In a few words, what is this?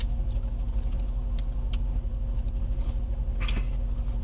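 power drill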